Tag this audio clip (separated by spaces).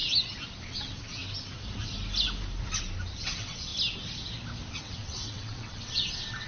March field-recording Early-spring-UK blue-tit Mid-morning sparrows